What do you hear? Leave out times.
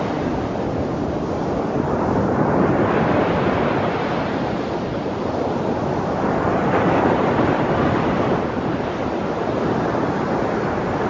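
Heavy ocean surf: large swells breaking and foaming white water surging over a black pebble shore.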